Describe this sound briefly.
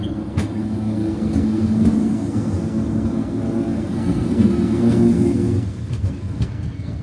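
A DART electric multiple unit pulls out of the platform, its motors humming with shifting tones as it gathers speed, with a few sharp clicks.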